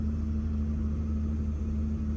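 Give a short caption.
Helicopter engine and rotor running steadily on the ground during the warm-up before take-off: a loud, constant low drone with a steady hum that does not change.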